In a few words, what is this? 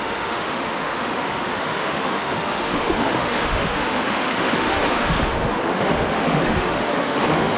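river rapids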